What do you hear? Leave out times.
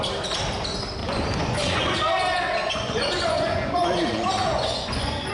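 A basketball bouncing and being dribbled on a hardwood gym floor during play, with players calling out to each other. All of it echoes in a large gymnasium.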